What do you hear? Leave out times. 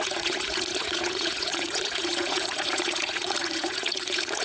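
Water falling in a continuous stream from a spout into a stone temple water trough (sugwak), splashing steadily without a break.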